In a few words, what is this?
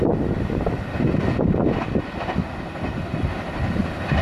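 train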